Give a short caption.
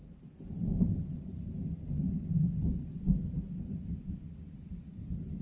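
Thunder rolling.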